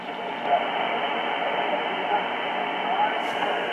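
JRC NRD-545 shortwave receiver playing a weak AM broadcast through its speaker: a faint voice under steady hiss and static, with the treble cut off so it sounds narrow and muffled. The RF gain has just been backed off to stop the AGC pumping caused by the signal's fading.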